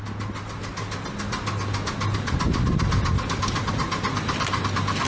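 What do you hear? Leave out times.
Miniature steam locomotive working a train of wagons.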